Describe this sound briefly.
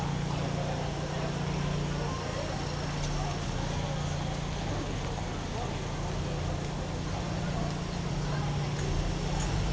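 Busy city street ambience: many people talking over one another, with cars passing close by and a steady low hum underneath.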